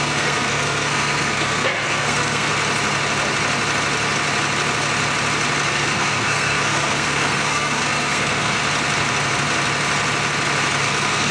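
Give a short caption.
A vehicle engine idling steadily.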